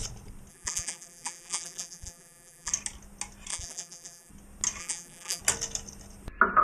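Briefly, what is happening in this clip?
Irregular light metallic clicks from a homemade Hipp-toggle electric pendulum movement: the toggle and the springy sheet-metal armature being pulled down onto the electromagnet coil.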